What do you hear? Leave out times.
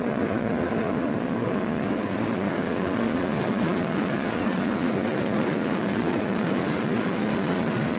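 Madrid Metro train running into an underground station: a loud, steady rumble of wheels on rail.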